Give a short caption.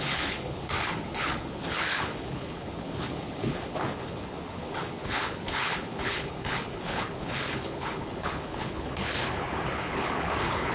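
A paint brush scrubbing and dabbing thick paint onto textured paper.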